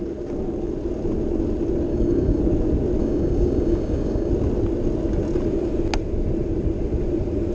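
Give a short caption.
Steady, muffled rumble of wind and movement noise on a moving camera's microphone, with a few faint clicks.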